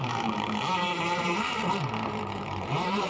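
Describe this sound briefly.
Zenoah two-stroke gas engine of a radio-controlled speedboat running on the water, its pitch rising and falling again and again as the throttle is opened and backed off through passes and turns.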